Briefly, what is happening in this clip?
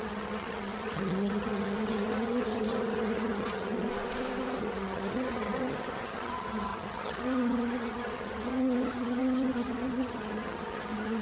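Many honey bees buzzing as they fly around a feeder tray: a steady hum of wingbeats that swells louder several times as single bees fly close past.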